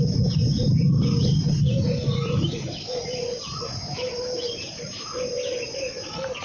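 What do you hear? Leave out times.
Birds chirping and calling over a steady high insect drone, like crickets.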